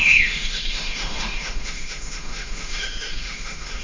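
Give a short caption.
Birds calling: many quick falling whistles.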